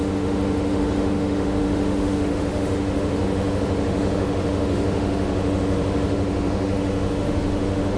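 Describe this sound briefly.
Steady hum inside the cabin of a New Flyer XDE40 diesel-electric hybrid bus standing still, its Cummins L9 diesel engine idling.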